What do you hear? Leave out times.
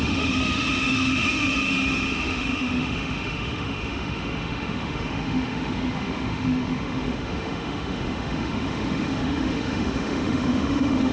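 Sixteen-car Thameslink Class 700 electric multiple unit, two units coupled, passing along the platform.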